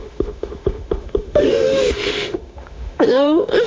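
A man crying hard: a run of short gasping sobs, a longer sobbing cry with a heavy breath about one and a half seconds in, and a cry that rises in pitch a little after three seconds.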